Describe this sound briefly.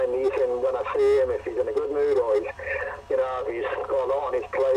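Continuous speech with a narrow, phone-like sound.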